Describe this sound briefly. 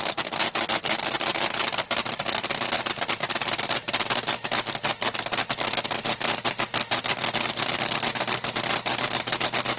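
Supercharged V8 of a rear-engine dragster running in the pits, a harsh, crackling, rapid firing that holds steady.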